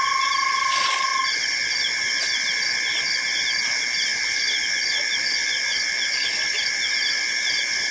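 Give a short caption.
Night chorus of frogs and insects at an African waterhole: a dense, steady high-pitched trilling.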